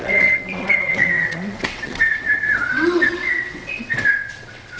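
A person whistling a wavering, warbling tune in short phrases, with a few sharp knocks of footsteps and the door among them.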